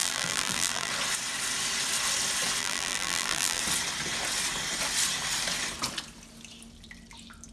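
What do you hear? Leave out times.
Kitchen tap running into a plastic bowl in a stainless steel sink while greens are rinsed and rubbed by hand in the water.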